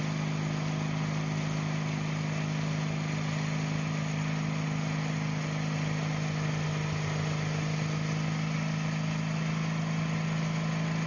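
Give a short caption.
The Sears Roper GT18 garden tractor's 18 hp Briggs & Stratton horizontal twin runs steadily under load, driving the shaft-driven front snowblower as it throws snow. The engine note shifts slightly in pitch a couple of times.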